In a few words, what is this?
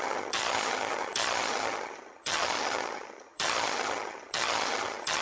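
pistol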